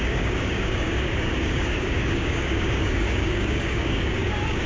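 Steady loud drone of a military transport aircraft's engines mixed with the rush of air through its open rear cargo ramp, heard from inside the hold.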